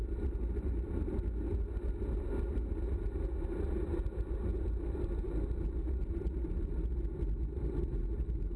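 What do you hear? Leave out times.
Wind rushing over a handlebar-mounted GoPro on a road bike descending at speed: a steady, loud, low rushing noise.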